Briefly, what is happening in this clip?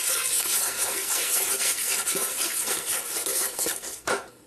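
Silicone spatula beating eggs and sugar in a plastic mixing bowl: fast, continuous scraping and slapping strokes.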